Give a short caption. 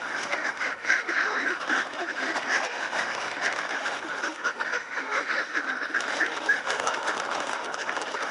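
A flock of ducks quacking over one another without a break, many calls at once.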